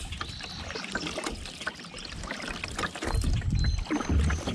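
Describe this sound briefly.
Canoe paddling: the paddle dips and swishes through calm river water, and drips and trickles run off the blade between strokes.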